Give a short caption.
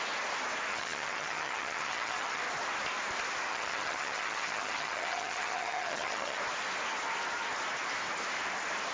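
A large audience applauding steadily.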